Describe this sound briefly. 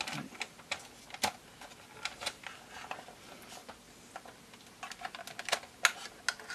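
Plastic snap clips and housing of a car heater control unit clicking and creaking as the cover is prised off by hand. The clicks are irregular.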